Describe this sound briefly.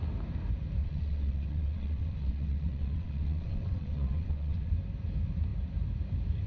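Steady low rumble inside the cabin of an Airbus A321neo rolling on the ground after landing, engines at idle.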